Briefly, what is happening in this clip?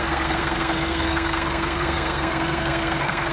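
Massey Ferguson 390 tractor's four-cylinder diesel engine running steadily while it carries a heavy five-furrow reversible plough on its rear hitch, a load it only just manages.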